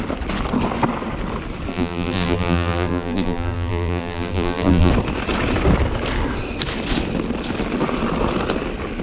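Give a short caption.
Ride noise of a Scott Ransom 900 mountain bike descending a dirt singletrack: wind rushing over the microphone, tyres rolling over the dirt, and scattered knocks and rattles from the bike over rough ground.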